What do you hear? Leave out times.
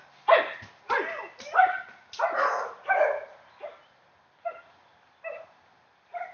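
A dog barking repeatedly.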